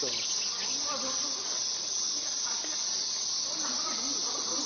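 Steady, high-pitched insect chorus (crickets or cicadas) droning without a break, with faint distant human voices underneath.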